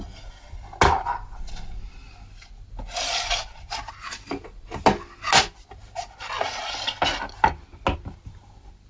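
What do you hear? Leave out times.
A plastic anime figure and its black plastic display base being handled and pushed together: scattered clicks and knocks of plastic on plastic and on the table top, with a few short rustles.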